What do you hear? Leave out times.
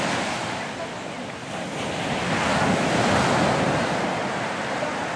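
Ocean surf breaking and washing up the shore.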